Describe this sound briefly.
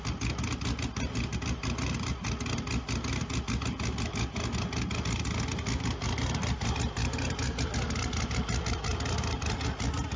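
Turbocharged flat-six of a Kremer Porsche race car running at a fast, pulsing idle.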